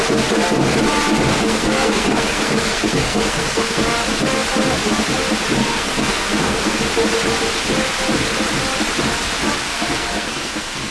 Madeira, north from Ribeira Brava - soccer match
while up high in the mountains i picked up sounds of cheering soccer fans coming for a very far away, reverberated off the cliffs.
Portugal